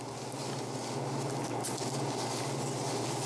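Curved knife slicing fat and outer skin off a piece of game meat on a stainless-steel table: soft, steady scraping and squishing that grows louder, with a couple of light clicks of the blade against the steel, once in the middle and again near the end. A steady low hum runs underneath.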